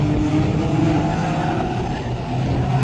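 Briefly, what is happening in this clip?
Several short-oval race cars racing together, their engines revving with overlapping notes that rise and fall as they go around.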